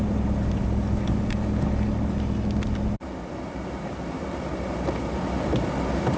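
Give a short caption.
Blizzard wind blowing hard against the microphone.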